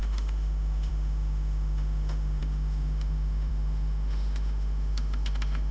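Typing on a computer keyboard: scattered, faint key clicks as a command is entered, over a steady low hum.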